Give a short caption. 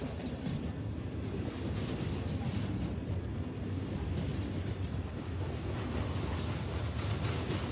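Freight cars of a Canadian National train rolling past a grade crossing: a steady, loud rumble of steel wheels on rail, with repeated clicks and clacks as the wheels pass over rail joints.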